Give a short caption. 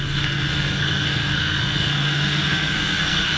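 1988 Ducati Paso 750's air-cooled V-twin running at a moderate cruise, heard from the saddle with wind rush on a helmet camera. The engine note steps down and back up several times as the throttle and gears change.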